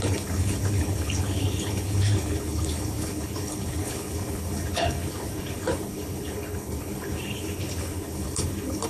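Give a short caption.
Freshly added tomato-onion masala paste cooking in hot oil in a steel pot, bubbling and spluttering as it is stirred with a silicone spatula. A few sharp clicks come from the spatula against the pot.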